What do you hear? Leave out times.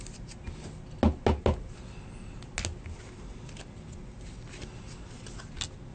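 Trading cards being handled on a tabletop: faint clicks and rustles.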